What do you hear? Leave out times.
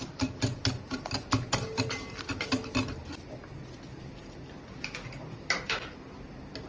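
Wire whisk beating eggs and sugar in a glass bowl.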